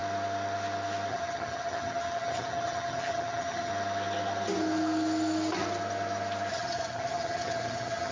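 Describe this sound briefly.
Bucket-printing machine running with a steady hum.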